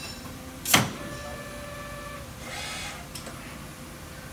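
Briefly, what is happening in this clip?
Okuma MCV-AII double-column vertical machining center running with a steady hum.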